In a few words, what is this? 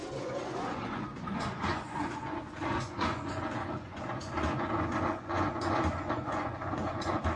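machine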